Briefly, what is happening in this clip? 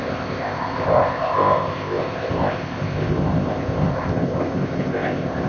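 Roar of a Blue Angels F/A-18 Super Hornet's twin jet engines as it flies past overhead.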